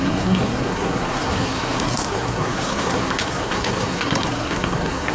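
Steady low background noise, like room tone, with a few faint short clicks scattered through the middle.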